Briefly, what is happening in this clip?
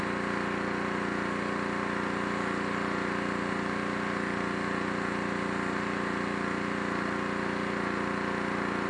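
Small gas engine of a pressure washer running at a steady pitch, with the hiss of the high-pressure spray on the wooden deck.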